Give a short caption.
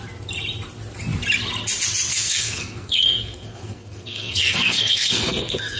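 Several caged budgerigars chattering: a steady stream of short, high-pitched chirps and squawks.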